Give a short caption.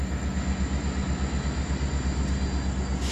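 Freight train of covered hopper cars rolling past at speed: a steady loud rumble with wheel clatter over the rail joints.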